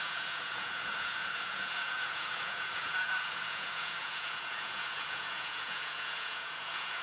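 Motorboat running at speed: a steady engine drone with a high whine over it, under the hiss of water and wind rushing past.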